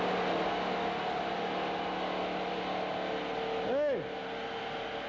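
A loud, steady whirring noise from a running motor or machine, holding level throughout, with a short rising-and-falling vocal sound about three and a half seconds in.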